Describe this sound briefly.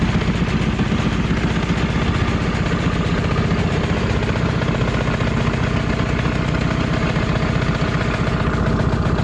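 Twin engines of a motorized outrigger fishing boat running steadily under way, a loud continuous drone. The owner says the engines are worn out for lack of maintenance.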